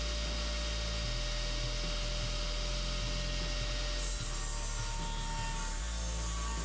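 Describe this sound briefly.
Sliding-table saw with a freshly sharpened CMT rip blade ripping a rough wooden beam along the grain.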